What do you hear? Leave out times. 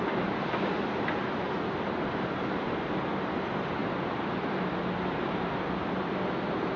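Steady rushing rumble of jet engines from a Boeing 787-9 with GE GEnx-1B turbofans on final approach, with a faint low hum running through it.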